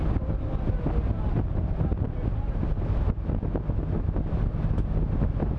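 Race car engine running hard under load, heard from inside the stripped cabin with wind noise on the microphone. The sound dips briefly about three seconds in.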